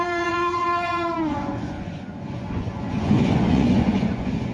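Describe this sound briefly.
Horn of the Taj Express's WAP-7 electric locomotive sounding a long blast.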